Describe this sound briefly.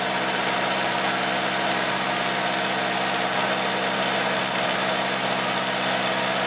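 Gas-powered four-cylinder engine of a Target Pro 35 II walk-behind concrete saw running steadily at one constant speed.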